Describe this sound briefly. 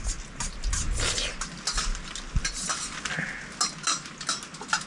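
Spoons and metal dishes clinking and scraping in irregular clicks as soup noodles are eaten.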